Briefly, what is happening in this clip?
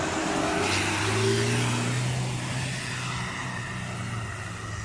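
Off-road 4x4 SUV engine revving hard under load as it climbs a muddy hill.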